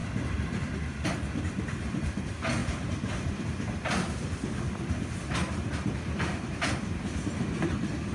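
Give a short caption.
Freight train rolling past close by.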